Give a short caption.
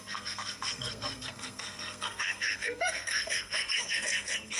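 Laughter.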